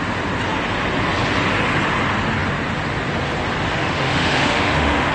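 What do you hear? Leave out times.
Street traffic noise.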